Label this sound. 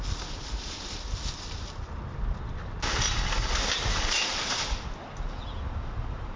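shopping cart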